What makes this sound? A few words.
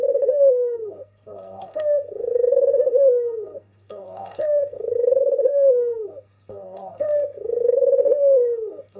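dove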